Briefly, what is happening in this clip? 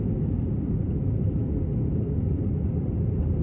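Steady low rumble of an Airbus A321-200's IAE V2500 engines and the airflow, heard from inside the cabin.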